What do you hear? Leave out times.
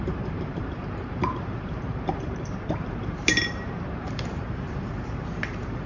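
Scattered sharp clicks and light taps of small hard objects being handled, likely paint tubes and their caps being picked out.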